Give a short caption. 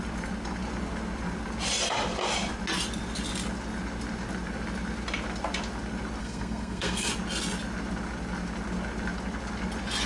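Scattered knocks and clinks of a kitchen knife, plate and plastic cutting board as diced onion is scraped off the board onto a plate.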